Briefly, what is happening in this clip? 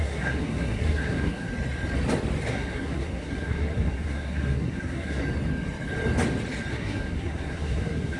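Intermodal container freight train passing close by at speed: a steady, heavy rumble of wagon wheels on the rails, with a few sharp clacks. A thin, high whine comes and goes over it.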